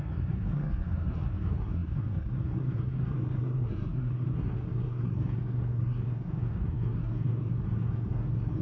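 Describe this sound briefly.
Ducati Panigale 899's L-twin engine running at a steady riding speed.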